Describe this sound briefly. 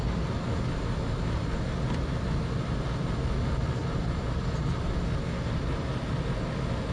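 LG window air conditioner running with a steady low hum from its compressor and fan motor, on a test run after repair. A few sharp clicks stand out over the hum.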